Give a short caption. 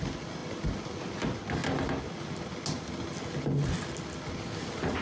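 A wooden spoon turning and pressing a mound of steamed sticky rice on a cloth over a stainless steel draining board, giving about ten light, irregular knocks and scrapes.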